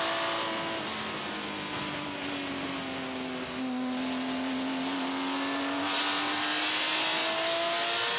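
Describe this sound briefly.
Porsche 996 GT3 Cup's 3.6-litre flat-six engine under race load, revving up through the gears with a sudden drop in pitch at each shift.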